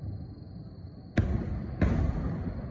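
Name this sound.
fireworks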